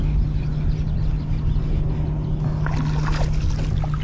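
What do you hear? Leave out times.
Water sloshing against a small boat's hull over a steady low hum.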